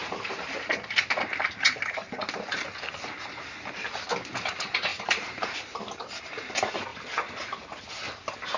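Pit bull puppies suckling at their mother's teats: a run of quick, irregular wet smacks and clicks.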